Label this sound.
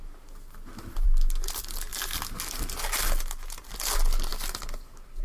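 card pack wrapper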